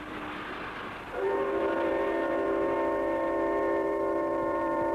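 A railway whistle sounding one long, steady, many-toned blast that starts suddenly about a second in. Before it there is a quieter rushing noise from the locomotive.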